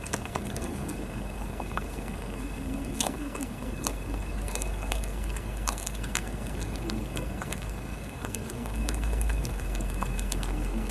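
European badger eating from a dish: faint, irregular crunching and chewing clicks, coming in quick clusters with short pauses between.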